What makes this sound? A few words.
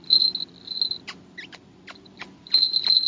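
bell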